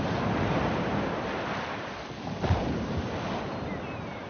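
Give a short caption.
Ocean surf: waves breaking and washing in.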